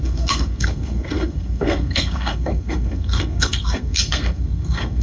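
A person chewing food, faint, with irregular short wet clicks.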